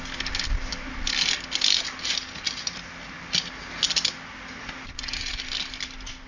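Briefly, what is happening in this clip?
Small magnetic balls clicking lightly against one another as fingers press and peel a sheet of them: many small irregular clicks, a few louder.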